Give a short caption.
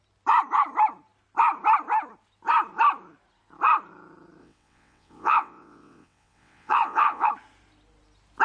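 Small Yorkshire terrier-type dog barking in quick volleys of two to four short barks, over and over.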